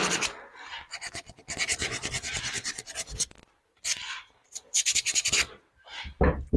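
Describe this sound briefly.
Sandpaper, 80 grit, rubbed by hand over cured epoxy filler on a classic GM steering wheel's spokes, in bursts of quick back-and-forth strokes with brief pauses between them.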